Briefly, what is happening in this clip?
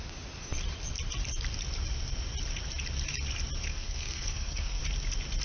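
Foxes moving over dry leaf litter at a water basin: rustling and crackling footsteps, with lapping at the water, against a steady high-pitched tone.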